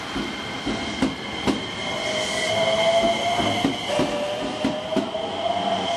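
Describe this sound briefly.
Electric train running through the station, its wheels clicking steadily over the rail joints.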